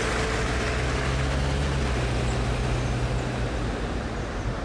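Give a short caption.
Jeep Wrangler driving away: a steady low engine hum over road noise.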